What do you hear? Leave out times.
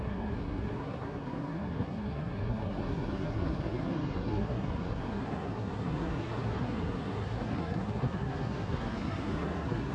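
Steady rush of breaking surf and foamy wash over sand, with wind buffeting the microphone.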